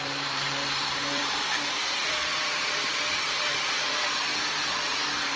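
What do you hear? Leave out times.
Angle grinder running against a cast copper bar, grinding and cleaning its surface with a steady high whir.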